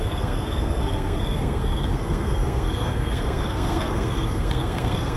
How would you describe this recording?
Insect sounds, Traffic Sound, MRT trains through, Footsteps, Bicycle sound, Zoom H2n MS+XY +Sptial Audio